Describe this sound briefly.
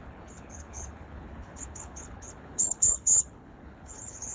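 Varied tit nestling calling: very high-pitched chirps in quick runs of three to six notes.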